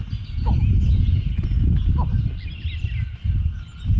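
Uneven low rumble of wind buffeting the microphone, with a few faint, short, high bird chirps.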